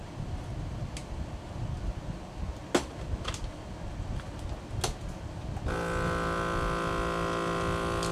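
A few sharp clicks and rustles as a bag is fitted and the lid of a FoodSaver vacuum sealer is closed, then about two-thirds of the way in the sealer's vacuum pump starts and runs with a steady hum.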